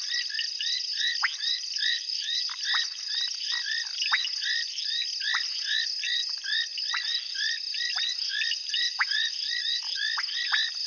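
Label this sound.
frogs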